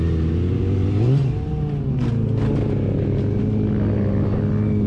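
Sport motorcycle engine running during a stunt: it revs briefly about a second in, then settles to a steady idle. A few sharp scraping clatters come around the middle.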